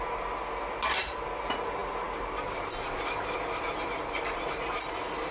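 Wire whisk stirring a cake-glaze mix in a pot of hot water, the whisk clicking against the pot, with quick clicks from about halfway in. A steady hiss runs underneath.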